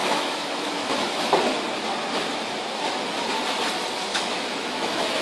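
Kayak paddles splashing and churning the water in an indoor pool hall, a steady wash of water noise with a couple of sharp knocks.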